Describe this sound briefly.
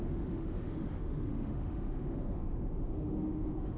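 Chevrolet Camaro V8 running at track speed, heard from inside the cabin over steady road and wind noise.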